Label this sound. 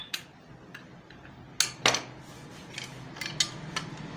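metal tools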